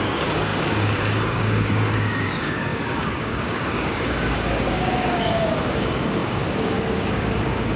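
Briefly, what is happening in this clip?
Road traffic: cars and motorcycles running and passing on a city street, with a steady low engine hum.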